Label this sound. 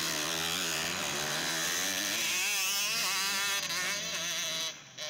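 dirt bike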